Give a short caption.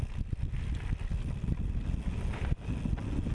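Wind buffeting the microphone of a mountain bike descending a rocky gravel trail, over the rumble of the tyres and the rattle of the bike on stones. Occasional sharp clicks and knocks ride on top.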